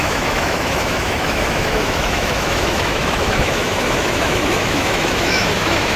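Steady rushing and splashing of water from a large public fountain.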